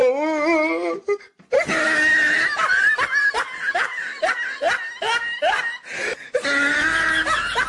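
Loud laughter in rapid repeated ha-ha pulses, broken by a short pause about one and a half seconds in.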